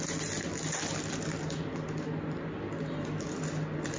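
Plastic snack wrapper being handled and opened, crinkling and crackling, with a sharp crackle about a second in and quieter rustling after.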